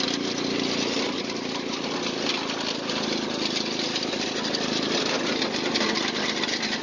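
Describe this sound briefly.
Mighty Mac chipper's 7 hp Briggs & Stratton single-cylinder engine running steadily under load, with branches being chipped.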